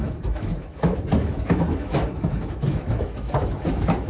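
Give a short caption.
Holstein calves unloading from a livestock trailer, their hooves knocking and thumping irregularly on the trailer floor and sides.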